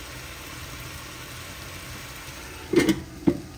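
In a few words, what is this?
pan lid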